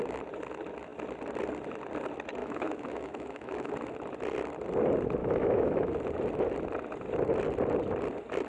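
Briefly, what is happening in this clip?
Riding noise from a camera mounted on a bicycle: a steady rush of tyres on the concrete road and moving air.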